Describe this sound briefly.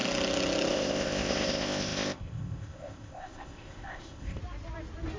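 Cordless power driver driving a screw into a timber batten: a short burst, a brief pause.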